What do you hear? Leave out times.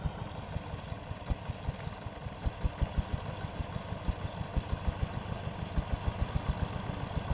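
Two-wheel power tiller's single-cylinder diesel engine running steadily under load as the tiller drives through the mud, a fast, even chugging beat of exhaust pulses.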